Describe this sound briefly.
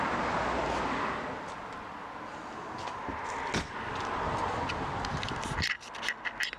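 The latch and door of a motorhome's exterior storage bay being worked.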